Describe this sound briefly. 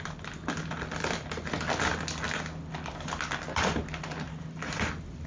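Crinkling and rustling as slime-covered hands are wiped clean.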